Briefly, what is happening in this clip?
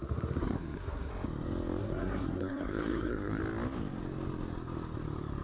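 KTM 350 EXC-F's single-cylinder four-stroke engine revving up and down as the dirt bike is ridden along a rough trail, with clattering from the bike.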